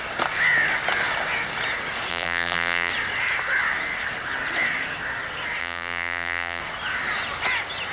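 Birds calling over and over, short arched calls about two a second. A few sharp knocks come from a wooden stick digging into dry ground.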